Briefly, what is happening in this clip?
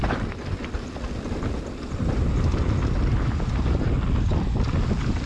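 Wind buffeting an action camera's microphone on a mountain bike at speed, over the rumble of knobby tyres rolling on a dirt trail, with occasional knocks and rattles from the bike going over bumps.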